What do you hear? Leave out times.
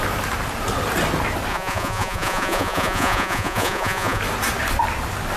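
A litter of young puppies eating together from food bowls: scattered soft clicks and clatter of mouths and bowls, with a few brief high squeaks now and then.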